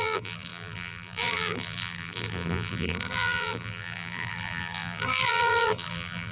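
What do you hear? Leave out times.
Cats meowing repeatedly.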